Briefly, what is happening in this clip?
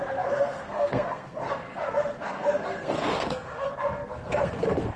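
A dog whining and yipping.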